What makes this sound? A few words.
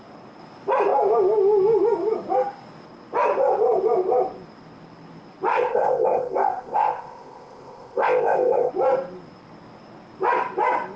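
dog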